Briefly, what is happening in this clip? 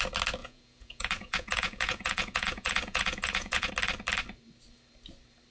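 Typing on a Redragon K530 mechanical keyboard fitted with Gazzew U4Tx tactile switches, double-shot ABS SA-profile keycaps, felt and switch pads.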